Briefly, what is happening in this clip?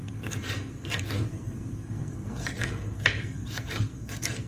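Small kitchen knife chopping green bell pepper (capsicum) into small pieces on a plastic chopping board: quick, irregular taps of the blade through the pepper onto the board.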